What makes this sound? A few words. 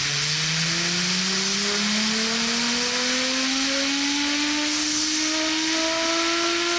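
gyroscope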